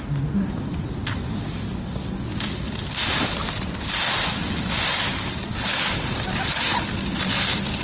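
Broom sweeping dry fallen leaves on asphalt: a steady run of swishing strokes, a little more than one a second, starting about two and a half seconds in.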